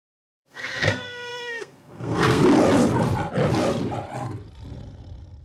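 A domestic cat meowing: one clear, steady-pitched meow about half a second in, lasting about a second, followed by a longer, louder, rough and noisy yowl of about two and a half seconds that fades toward the end.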